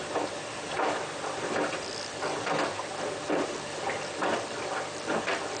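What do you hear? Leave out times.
Hotpoint Ultima WT960 washing machine drum turning during the first rinse.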